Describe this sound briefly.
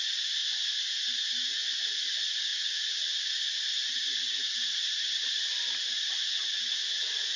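A chorus of insects droning, an unbroken high buzz that holds the same pitch and level.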